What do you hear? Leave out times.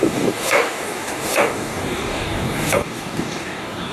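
Knife chopping food on a wooden cutting board.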